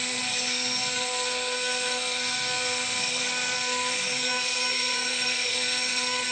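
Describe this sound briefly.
CNC router spindle running at high speed while it carves a wooden relief panel: a steady whine over even cutting noise.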